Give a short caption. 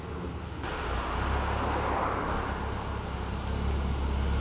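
Car engines accelerating along a street.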